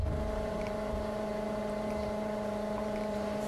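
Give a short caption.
Stepper motors of a Zen Toolworks 7x12 CNC machine humming steadily with several held tones while driving an axis at a very slow feed of about 10 mm per minute.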